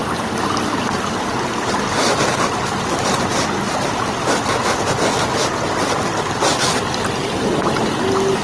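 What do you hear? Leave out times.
Shallow river water flowing over rocks: a steady rushing and gurgling, with a few brief brighter splashy surges.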